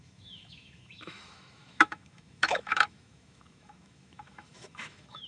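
Outdoor pond-side ambience with birds chirping: short falling chirps about half a second in and again near the end. A few sharp clicks or knocks about one and a half to two and a half seconds in are the loudest sounds.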